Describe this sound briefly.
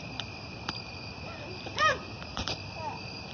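Wood fire crackling with a few sharp pops.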